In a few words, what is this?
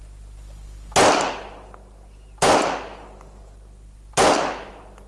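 pistol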